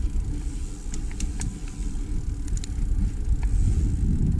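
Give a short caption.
Mountain bike rolling along a dirt singletrack: steady wind buffeting on the camera microphone and tyre rumble, with scattered clicks and rattles from the bike over bumps.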